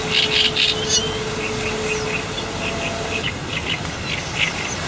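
Small birds chirping a few short times at the waterside, with a faint steady hum underneath that stops about three and a half seconds in.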